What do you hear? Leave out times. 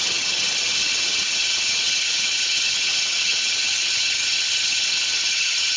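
Milling machine running a two-flute reverse-spiral (down-cut) end mill at 2000 RPM through wood, cutting a quarter-inch-deep slot.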